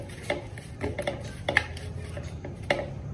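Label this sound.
bangles on plate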